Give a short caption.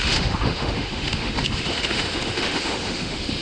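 Mountain bike riding fast down a dirt trail: steady wind buffeting the microphone over the rumble of tyres on dirt and rock, with scattered sharp clicks and knocks from the bike over bumps.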